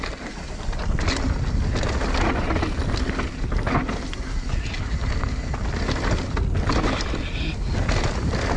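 Mountain bike ridden fast down a rough dirt trail: wind rumbling on the microphone, tyres rolling over the ground and the bike rattling, with frequent short knocks from bumps.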